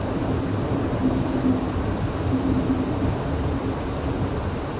Recorded with Zoom H5. Placed just off a walking path.
There is a bird singing a few songs and some other animal making some 'wood knocking' type of sound.
Distant traffic, train and power plant sounds.
Dresden, Germany, August 2018